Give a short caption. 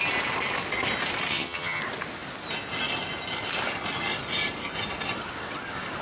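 Lumps of hot charcoal shovelled with a metal scoop onto the metal lid of a dough-sealed biryani pot, clattering and clinking in several bursts: embers being laid on top for dum cooking.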